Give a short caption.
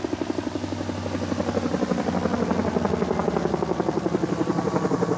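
Light two-bladed helicopter flying.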